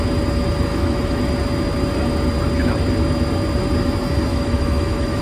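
Steady flight-deck noise of a Boeing 737-800 with its CFM56 engines at idle as it creeps in to park: a low rumble under a constant whine, with a few faint short chirps about halfway.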